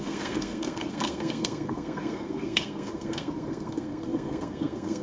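Hands breaking apart a dry smoked fish, with scattered small crackles and snaps of flesh and bone and one sharper snap about two and a half seconds in, over a steady low background hum.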